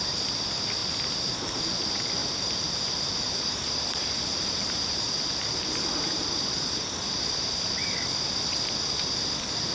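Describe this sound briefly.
Insects calling in a steady, unbroken high-pitched drone.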